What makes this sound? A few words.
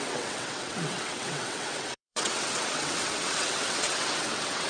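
waterfall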